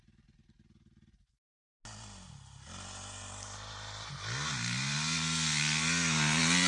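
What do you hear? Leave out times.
Dirt bike's single-cylinder engine revving hard in repeated rising and falling surges as it climbs a loose sandy slope, with sand and gravel clattering and scraping.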